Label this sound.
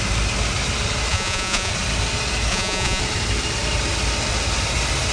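car engine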